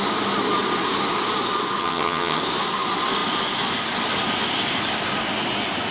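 Several modified Power Wheels ride-on toy vehicles, with electric motors upgraded to 24 volts and more, whining as they race away over grass: a steady, slightly wavering high whine over a dense rushing noise.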